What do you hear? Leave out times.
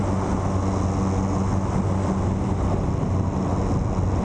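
Propeller aircraft engine running steadily, heard from on board.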